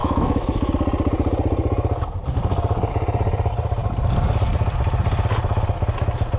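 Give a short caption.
Dirt bike engine running while riding, its note shifting with the throttle.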